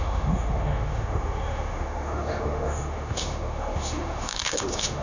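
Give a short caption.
Scratchy rustling and crackling on a body-worn police camera's microphone.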